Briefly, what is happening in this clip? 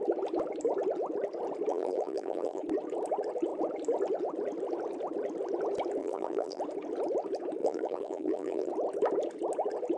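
Steady water bubbling, as in an aquarium tank: a continuous dense fizz of small bubbles with no change in level.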